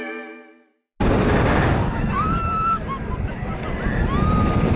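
An electric guitar chord rings and fades out to silence; then, about a second in, a roller coaster's onride sound cuts in suddenly: wind rushing over the microphone and the deep rumble of the train, with a few short rising cries.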